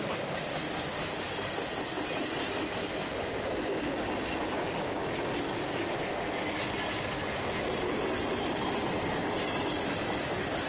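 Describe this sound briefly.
Freight train cars rolling past close by, the wheels clattering steadily over the rails.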